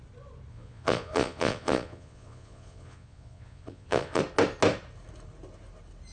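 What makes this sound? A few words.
milk pitcher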